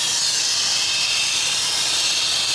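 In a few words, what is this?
hose spray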